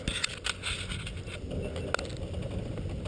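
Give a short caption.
Skis and poles on packed snow: a low, steady scraping hiss with a few sharp clicks.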